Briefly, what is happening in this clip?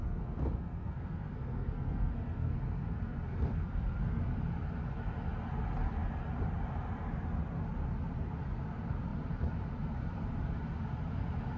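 A car driving on a wet road in the rain: a steady low rumble of road and tyre noise.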